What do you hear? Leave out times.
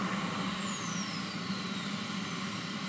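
Twin model turbine jet engines of a large RC A-10 Warthog running on the ground with a steady high whine over a rushing exhaust noise.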